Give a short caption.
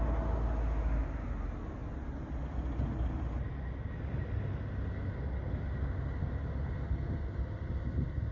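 Diesel engine of a 1993 Ford L9000 silage truck running as the truck pulls off and drives past.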